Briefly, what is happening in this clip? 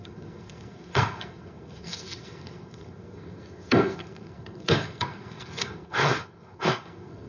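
Electric drill boring out a broken wooden dowel stub from a chair-leg joint. It runs in two short bursts.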